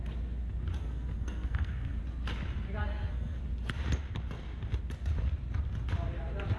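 Badminton rally: sharp racket strikes on the shuttlecock come every second or so, mixed with shoe sounds on the wooden court floor. Voices carry in the hall over a steady low hum.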